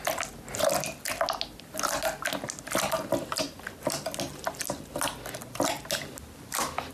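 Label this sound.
slime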